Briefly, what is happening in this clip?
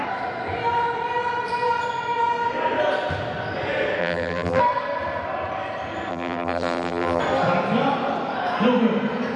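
Live basketball game sound in a large gym: the ball bouncing on the court and short high-pitched sneaker squeaks, with players and coaches calling out, all echoing in the hall.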